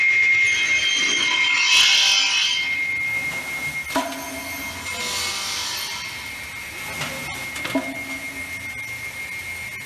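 Double-end pallet-board trimming saw running with a steady high whine from its circular saw blades, which cut through boards with two loud rasping passes in the first three seconds. The machine then runs on more quietly, with a few sharp knocks about four and eight seconds in.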